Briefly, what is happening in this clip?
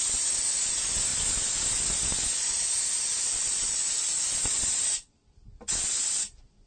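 Compressed air hissing loudly through a homemade copper-tube venturi pump on an air blow gun, drawing water up from a jar and spraying it as mist.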